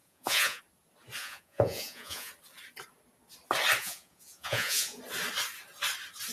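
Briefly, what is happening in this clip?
Wooden spoon stirring and scraping dry, sandy gingerbread dough in a mixing bowl, in a run of irregular rough scrapes.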